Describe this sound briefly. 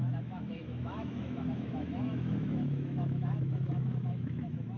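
Motorcycle engine running steadily close by, with people talking over it.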